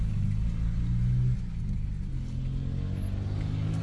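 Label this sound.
car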